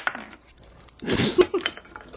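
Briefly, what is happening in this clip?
A glass shot glass hanging on a string of plastic Mardi Gras beads clinks and knocks several times at uneven intervals, with the beads rattling as it is batted about.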